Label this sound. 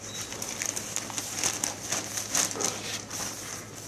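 newspaper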